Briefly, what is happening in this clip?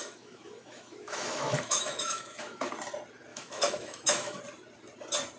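Hands handling a stainless-steel toaster.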